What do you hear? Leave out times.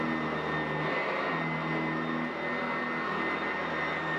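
Upright vacuum cleaner running steadily as it is pushed over carpet, its motor giving a constant high whine over a hum.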